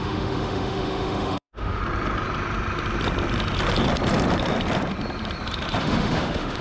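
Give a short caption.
Car driving, heard from inside the cabin.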